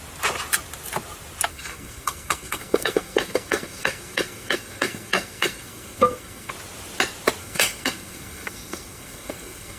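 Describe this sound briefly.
Knife chopping at bamboo.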